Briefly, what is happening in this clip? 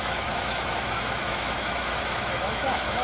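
Diesel engine of a semi truck running steadily at low speed close by, a constant low rumble, with scattered voices.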